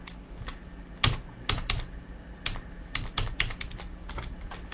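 Computer keyboard keys pressed in a run of quick, irregular clicks, the loudest a little over a second in.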